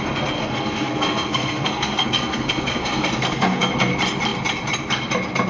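Glass hammer crusher running and crushing glass: a steady machine whine under a dense, rapid clatter of clicks.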